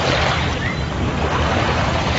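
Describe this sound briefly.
Shoreline ambience: small waves lapping at the water's edge over a steady low rumble.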